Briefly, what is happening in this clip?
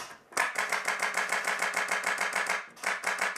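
Airsoft rifle firing on full auto: four long bursts of rapid, even shots, the last one short.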